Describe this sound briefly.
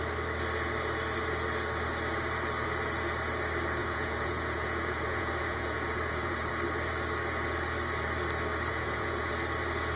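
Old Popcorn Pumper hot air popcorn popper running steadily as a coffee roaster, its blower motor whirring while the hot air churns a batch of coffee beans in the roasting chamber. It is fed slightly reduced voltage through a variac.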